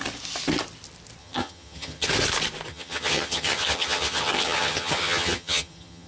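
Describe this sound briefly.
Dry bonding plaster being scooped from its paper sack and tipped into a bucket: the sack crinkles, the scoop scrapes and the powder pours. There are a few short rustles and a sharp click.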